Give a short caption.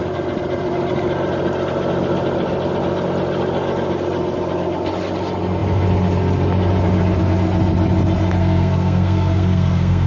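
MerCruiser 4.3 V6 sterndrive engine idling steadily, run on a hose for a water test on the trailer.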